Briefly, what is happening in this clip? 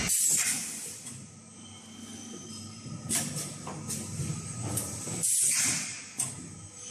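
Automatic thermoforming blister packaging machine running.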